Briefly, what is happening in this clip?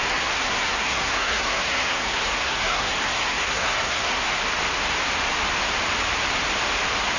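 Heavy rain falling in a steady, even hiss that neither swells nor breaks.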